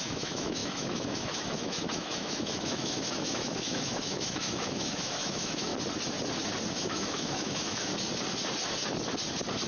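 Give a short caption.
Steam train running at speed behind GWR 5700 class pannier tank 5786, heard from an open carriage window close behind the locomotive: a steady, loud rush of running noise with a rapid regular beat.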